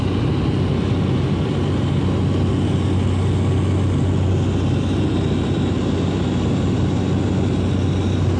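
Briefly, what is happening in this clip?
Small aircraft's engine and propeller running steadily in flight, heard from inside the cabin as a loud, even low drone.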